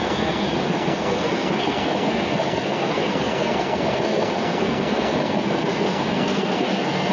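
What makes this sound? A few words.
diesel train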